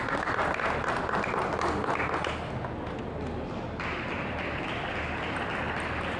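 A few spectators clapping between points in a table tennis match, the claps dying out about two seconds in. After that a steady hall din.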